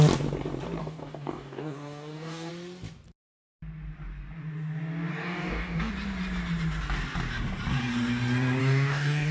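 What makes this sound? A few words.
rally car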